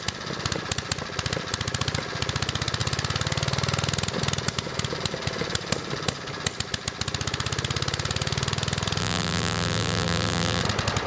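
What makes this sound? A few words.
engine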